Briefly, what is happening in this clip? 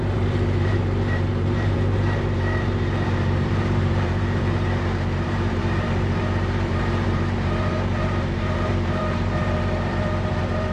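Tractor engine running at a steady speed while driving along, a constant drone with faint steady whines above it.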